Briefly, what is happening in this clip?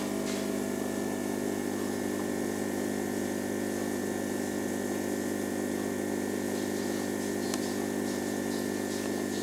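Steady electrical hum of aquarium equipment, a stack of several low held tones.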